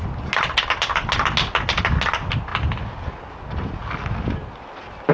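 Aerosol spray-paint can being shaken, its mixing ball rattling in quick clicks, about ten a second for a couple of seconds, then again more briefly.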